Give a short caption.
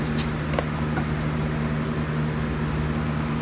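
Steady low mechanical hum, like a fan or appliance running, with a few faint ticks.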